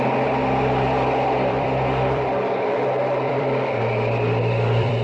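Rocket launch: the engine's exhaust gives a loud, even rushing noise. Under it runs a low steady hum that grows louder about three and a half seconds in.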